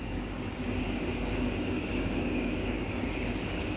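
Steady low background hum and hiss with no events in it: room or ambient noise.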